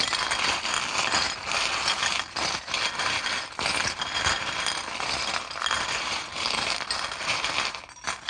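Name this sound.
charms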